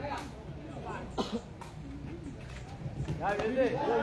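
Spectators' voices with a few sharp knocks of a sepak takraw ball being kicked back and forth. The voices grow louder near the end.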